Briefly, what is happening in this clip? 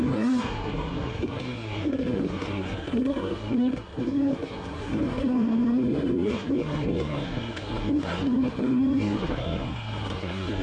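Dirt bike engine revving up and down over and over as the throttle is opened and chopped, with short drops in pitch between bursts. Scattered knocks and clatter come from the bike running over rough ground.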